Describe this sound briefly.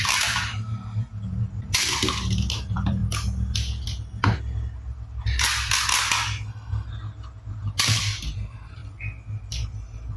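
Hard plastic toy guns and rods being picked up and handled on a table.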